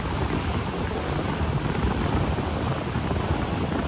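Steady wind noise on the microphone over the low, even rumble of a river cruise boat under way.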